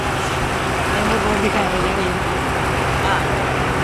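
A wooden fishing boat's diesel engine running steadily as the boat moves off, a low even drone.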